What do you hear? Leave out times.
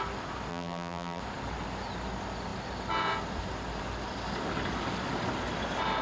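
Diesel locomotive's air horn sounding as the train approaches.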